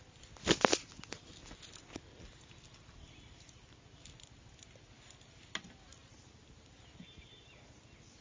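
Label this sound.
fishing net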